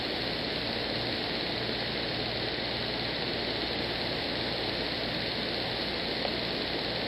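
Steady background hiss with a faint hum from the recording's microphone and room, unchanging throughout, with one faint tick about six and a half seconds in.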